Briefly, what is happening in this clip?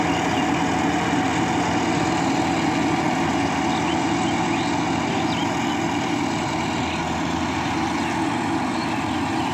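Yanmar crawler combine harvester running under load as it cuts rice, a steady engine-and-machinery drone.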